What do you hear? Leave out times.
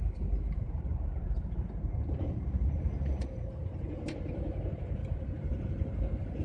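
Inside the cab of a GAZelle van driving through city traffic.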